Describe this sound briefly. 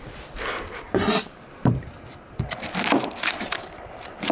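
Geese honking now and then, over a run of irregular sharp clicks and knocks.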